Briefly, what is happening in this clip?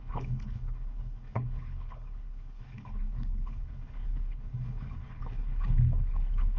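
Wind buffeting and water slapping around a small outrigger fishing boat at sea: a low rumble that swells and drops unevenly, with occasional light clicks and knocks.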